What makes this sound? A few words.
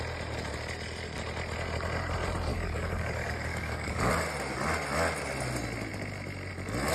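minibike engine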